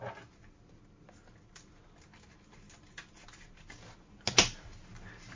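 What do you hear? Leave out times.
Trading cards and their packaging being handled: scattered light clicks and rustles.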